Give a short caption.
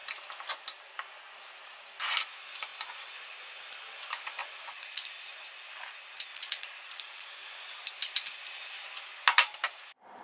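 Spoon clinking and scraping against a ceramic bowl and plate while eating, in a quick, irregular scatter of small clicks.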